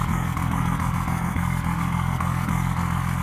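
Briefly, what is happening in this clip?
Cummins diesel pickup engines in a cold-start sequence.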